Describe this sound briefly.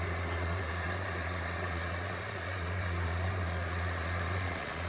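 Diesel engine of a Komatsu D31P crawler bulldozer running steadily, a low even drone that dips briefly a few times.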